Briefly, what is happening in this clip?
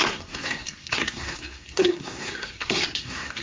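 Broken slate pencil pieces clicking and scraping on a steel plate as they are handled.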